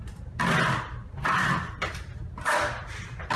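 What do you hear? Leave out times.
A wide steel drywall taping knife swiped again and again across wet joint compound on the ceiling, knocking down and blending skip trowel texture.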